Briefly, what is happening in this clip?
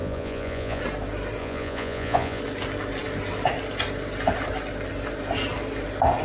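Beef in spice paste being stirred in a hot stainless steel pot: scattered scrapes and clinks of the utensil against the pot, with a light sizzle from the meat. A steady low hum runs underneath.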